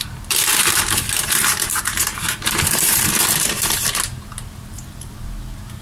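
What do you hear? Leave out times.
Baking paper crinkling and rustling in irregular bursts as it is lifted and pulled to roll up a cream-filled sponge cake.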